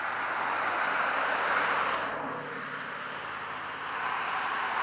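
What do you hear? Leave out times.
Road traffic passing: tyre and engine noise of two vehicles going by in turn.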